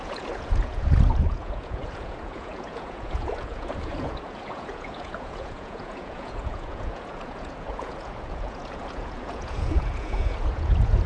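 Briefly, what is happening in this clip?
Creek water running steadily over a shallow rocky riffle.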